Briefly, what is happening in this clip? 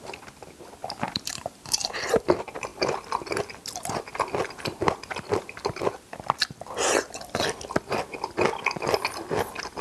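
Close-miked chewing of carbonara spaghetti: wet, smacking mouth sounds made of many quick irregular clicks.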